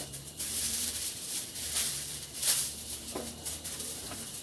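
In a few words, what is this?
aluminium foil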